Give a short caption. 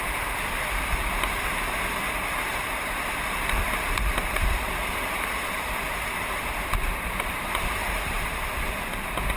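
Trail bike engine running as it is ridden over a dirt track, with wind rushing over the microphone.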